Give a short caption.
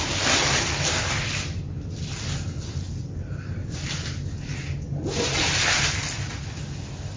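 Parchment paper rustling and crinkling in irregular swells as hands lift it and roll a raw bacon weave around a sausage log.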